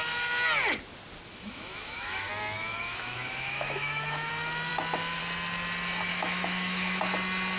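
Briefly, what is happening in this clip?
Small DC motor of a cordless multitool, run from a bench power supply, whining as it spins up from a stop.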